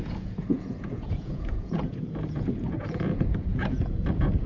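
A run of irregular light knocks and clicks over a low rumble.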